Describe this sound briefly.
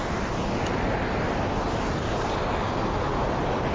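Steady rushing of water released from a dam into the churning tailwater below it, an even, loud noise with a few light clicks over it.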